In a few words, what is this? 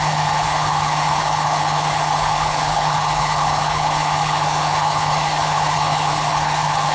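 hair dryer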